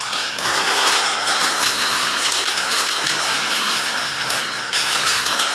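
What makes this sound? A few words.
airsoft gun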